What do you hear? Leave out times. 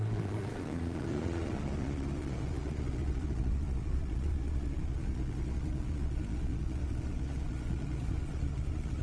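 Carburetted Toyota 5-valve 4A-G four-cylinder engine just after starting.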